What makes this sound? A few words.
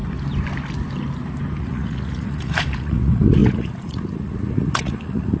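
water splashing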